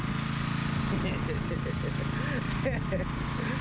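An engine running steadily at a constant speed, a low even hum with no revving.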